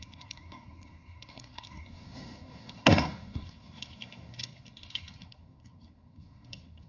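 Small plastic clicks and rattles as a Beyblade top is worked onto a red Beyblade launcher and keeps slipping off, with one louder plastic clack about two and a half seconds in.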